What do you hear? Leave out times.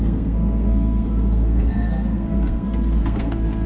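SANY SY35U mini excavator working: its diesel engine runs steadily under load, with a hydraulic whine that comes and goes as the boom and bucket move. A few sharp knocks from the bucket digging in.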